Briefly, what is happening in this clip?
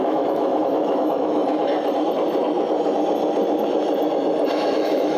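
LGB G-scale model train running steadily on a test run.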